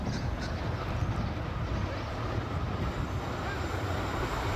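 Diesel-electric freight locomotives (NR class and S class) approaching at a distance, a steady low engine rumble with a hiss of train noise that grows toward the end.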